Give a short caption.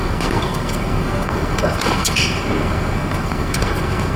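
Tennis rally on a hard court.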